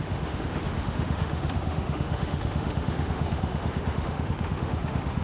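Steady rumble of a moving vehicle's engine and road noise, with a fast fluttering pulse in the low end.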